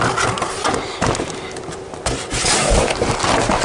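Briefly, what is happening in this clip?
Hands rummaging through a cardboard box of spare motorcycle parts: irregular knocks and clatters of parts against each other and the box.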